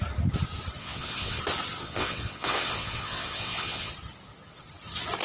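Sickle chopping through elephant grass stalks at the base of the clump: about five sharp cracks spread over several seconds, with a stretch of rustling after the fourth.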